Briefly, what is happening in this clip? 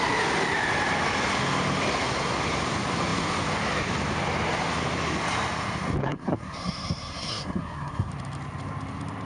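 MARC Penn Line passenger train, an HHP-8 electric locomotive with bilevel coaches, rolling past close by.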